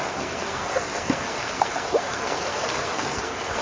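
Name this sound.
sea waves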